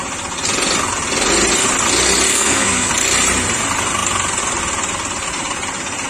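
Honda Activa scooter's single-cylinder four-stroke engine running, revved with the throttle from under a second in, held for about three seconds, then falling back to idle. It is being run to show a crank knock, from a worn crankshaft with play up-and-down and sideways.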